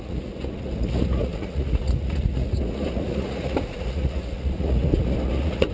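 Wind rumbling on the microphone aboard a sailboat, with water noise, and a few sharp clicks about five and a half seconds in.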